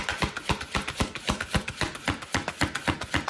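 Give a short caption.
A deck of cards being shuffled by hand.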